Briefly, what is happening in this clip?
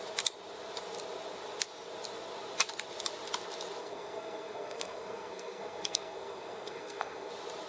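Scattered small clicks and taps of laptop parts being handled as the plastic cover and the CPU heat sink are pried up and lifted out. A steady background hum runs underneath.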